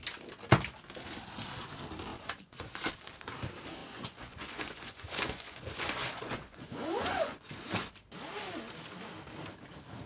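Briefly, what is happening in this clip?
Packaging being stripped off a boxed 3D printer.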